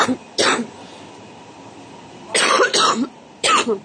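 A person coughing close to the microphone, in two fits of about three sharp coughs each, a couple of seconds apart.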